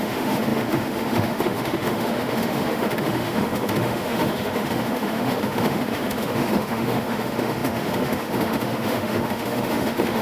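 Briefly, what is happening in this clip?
Heavy rain falling steadily on a corrugated zinc sheet roof: a dense, unbroken patter of drops on the metal, with no thunder.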